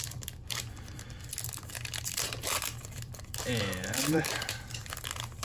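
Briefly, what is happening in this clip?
Foil wrapper of a Japanese Pokémon card booster pack being torn open and crinkled by hand: dense, irregular crackling throughout.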